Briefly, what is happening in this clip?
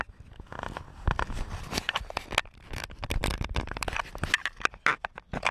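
Close handling noise from a chest-worn action camera: a dense run of scrapes, rustles and clicks as the wearer shifts about in a riveted aluminium boat.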